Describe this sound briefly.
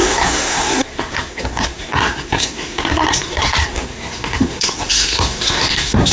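Suzuki GT750's three-cylinder two-stroke engine running, heard faintly through computer speakers.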